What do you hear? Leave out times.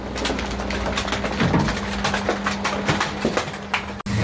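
Electric garbage truck's compactor packing rubbish in the hopper: a steady hum from its hydraulic drive under crunching, crackling plastic bags and repeated sharp knocks of the packer mechanism.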